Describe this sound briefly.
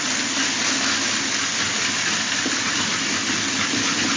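Plarail Advance battery-powered toy trains running on plastic track: a steady whirring of small gear motors and wheels.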